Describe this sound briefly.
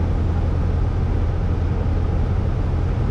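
Piston engine and propeller of a single-engine high-wing light airplane, heard inside the cockpit as a steady loud drone during approach and landing.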